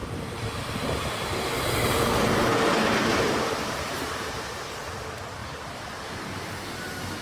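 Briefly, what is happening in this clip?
A High Speed Train with a Class 43 diesel power car leading runs through the station.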